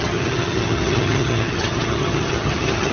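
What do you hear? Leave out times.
Steady low mechanical hum with a constant tone above it, over an even background noise, with a few faint clicks.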